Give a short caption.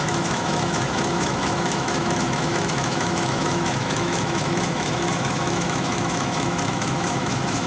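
Metal lathe running steadily under power feed, its motor and drive whirring evenly while a knurling tool presses a diamond knurl into a spinning plastic cylinder.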